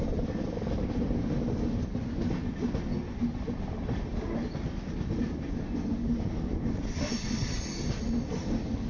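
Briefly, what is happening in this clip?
Netravati Express passenger train running on a curve, heard from an open coach doorway: a steady rumble of wheels on rail with clickety-clack over the joints.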